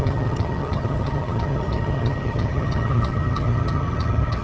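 Chinese 8 kW 12 V diesel air heater running at full power with the flame lit: a steady combustion rumble and blower-fan whine, with the fuel dosing pump ticking about three times a second.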